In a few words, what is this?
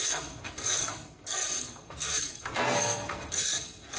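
ratchet wrench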